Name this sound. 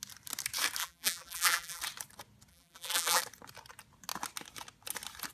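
foil wrapper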